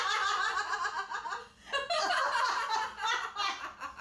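Women laughing hard in rapid, high-pitched giggles that break off briefly about one and a half seconds in and then start up again.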